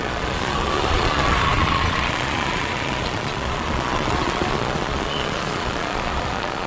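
City street ambience with steady road traffic. One vehicle grows louder as it passes, loudest about one and a half seconds in.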